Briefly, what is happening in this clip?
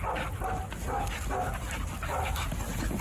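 Dogs wrestling in play, panting.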